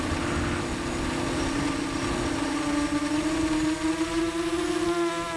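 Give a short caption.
The four Cobra 1960KV brushless motors and propellers of a QAV250 racing quadcopter whining in flight, heard close up from the onboard camera over a rushing noise. The buzz holds a steady pitch.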